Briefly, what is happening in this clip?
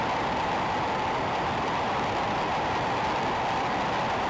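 Wind rushing over a bike-mounted camera's microphone during a fast road-bike descent: a loud, steady rush with a constant mid-pitched hum inside it.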